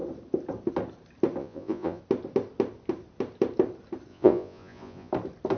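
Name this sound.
writing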